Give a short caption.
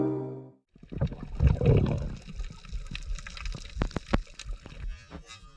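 Underwater camera audio: water gurgling and bubbling around the housing, with many sharp clicks and crackles.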